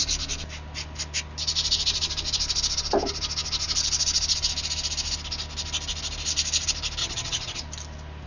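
Hand abrasive rubbed in quick back-and-forth strokes along a steel bayonet blade, a scratchy hiss in several bouts with one short squeak about a third of the way in. The strokes stop a couple of seconds before the end, leaving only a low steady hum.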